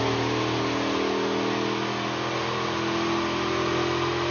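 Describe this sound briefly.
2010 Chevrolet Suburban's 6.0L V8, running on natural gas, working hard under load on a chassis dyno, its note holding and shifting in steps.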